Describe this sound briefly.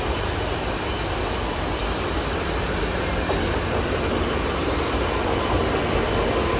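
Steady mechanical drone of air-conditioner condenser units and ventilation ducts: a constant low hum under an even rushing noise.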